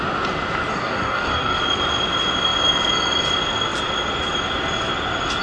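An Ainokaze Toyama Railway 521 series electric train pulls in along the platform and slows. About one and a half seconds in, a high steady squeal from its wheels and brakes sets in over the rumble of the passing cars, with a few light clicks.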